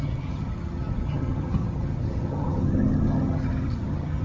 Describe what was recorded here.
This lovely green courtyard, with shady trees is typical of Nazi era (late 1930s) housing in this area. The surrounding buildings protect the interior from outside sounds, especially the autobahn roar, creating a quiet and peaceful atmosphere where children play and long lines are provided for hanging out washing. Unusually this one has been left more or less intact with no space yet taken for parking cars. Bells and voices reverberate gently when they occur. Crow calls may echo two or three times.